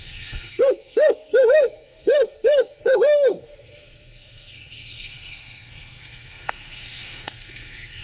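A hunter's imitation of a barred owl hooting: about eight loud, arching hoots in quick succession, in the "who cooks for you, who cooks for you-all" rhythm, the last one drawn down. It is a locator call meant to make a gobbler gobble back.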